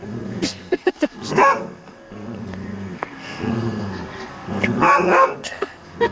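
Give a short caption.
Dog growling in long low rumbles, broken by a few sharp barks.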